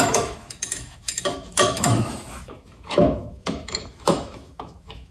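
Irregular metal clicks and clinks, about a dozen of them, from a wrench working the brass adapter fitting and brake line fittings on a master cylinder.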